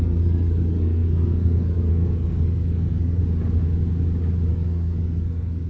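Diesel dump truck engine running with a steady low rumble as the truck drives away on a gravel road, slowly fading near the end.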